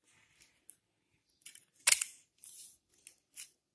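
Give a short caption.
Hands handling a 9-volt battery and its snap connector in a plastic multimeter case: scattered clicks and scrapes.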